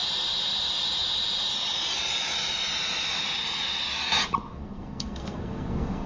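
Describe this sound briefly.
Brazing torch flame running, a loud steady hiss with a high whistling tone, heating the copper joint as a replacement expansion valve is brazed into the liquid line.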